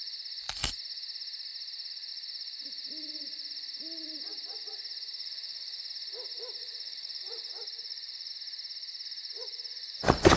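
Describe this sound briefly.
Night ambience: a steady high-pitched insect chorus, crickets.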